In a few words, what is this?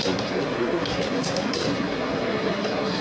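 clicks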